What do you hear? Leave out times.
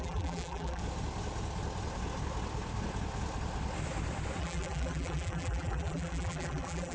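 Engine of the small passenger boat Strizh-7 running steadily under way, with water rushing along the hull.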